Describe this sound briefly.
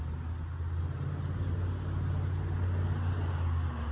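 A motor vehicle's engine passing close by.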